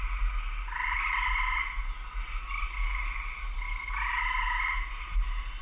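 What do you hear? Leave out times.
A chorus of frogs calling.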